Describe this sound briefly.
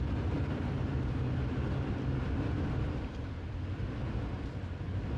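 2018 Toyota Tundra's V8 engine as the truck crawls a rocky trail. It holds a steady low drone.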